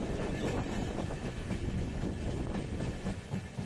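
Passenger train of LHB coaches running along the track, heard at an open coach door: a steady low rumble with rapid clicking of wheels over the rails.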